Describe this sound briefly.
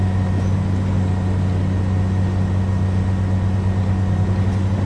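Cement mixer truck's engine running with a steady low droning hum.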